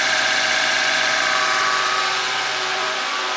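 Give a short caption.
Bosch diesel injection-pump test bench running an H-series inline injection pump.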